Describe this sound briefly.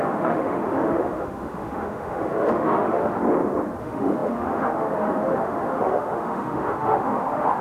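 Jet noise from the twin General Electric F404 turbofan engines of an F/A-18 Hornet in display flight.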